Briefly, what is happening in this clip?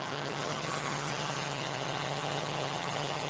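Helicopter in flight heard from inside the cabin: a steady engine and rotor drone, a constant low hum under an even hiss, unchanging throughout.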